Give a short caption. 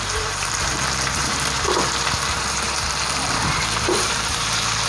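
Steady sizzling hiss from the hot pan of chicken pepper fry, with a few light clicks of metal tongs against the pan and plate as chicken pieces are lifted out.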